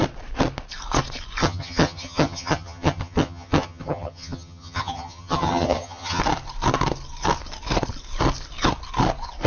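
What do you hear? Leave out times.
Crushed ice being bitten and chewed close to a clip-on microphone.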